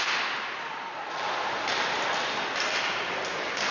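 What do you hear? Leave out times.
Sticks and puck cracking during ice hockey play, about six sharp knocks.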